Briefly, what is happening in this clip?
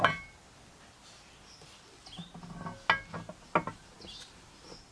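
Scattered knocks and short metallic clinks as a restored cast-iron Bee-Tee Whirlwind forge blower housing is handled and set down.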